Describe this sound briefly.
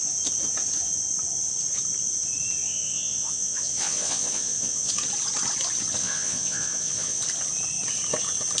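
Steady, high-pitched insect chorus, with a few sharp knocks and splashes of someone wading through shallow water.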